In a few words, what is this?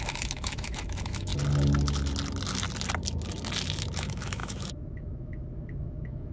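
foil wrapper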